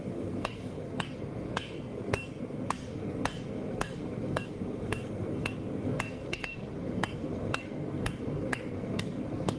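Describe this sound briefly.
Hand hammer striking red-hot steel on an anvil, forging a knife blade.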